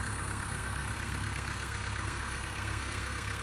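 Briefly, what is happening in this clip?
Diesel engine of a Cat CW34 pneumatic-tyred road roller running steadily as the roller moves slowly.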